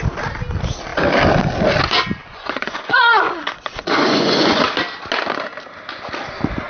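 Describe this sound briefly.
Skateboard wheels rolling over rough asphalt, broken by a series of sharp clacks as the board's deck and tail strike the ground during trick attempts.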